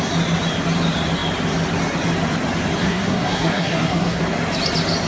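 A steady low machine hum over a constant rush of noise, with a brief high-pitched sound near the end.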